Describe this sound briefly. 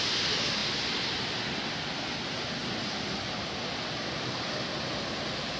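Tuisoi waterfall's falling water, a steady rushing hiss.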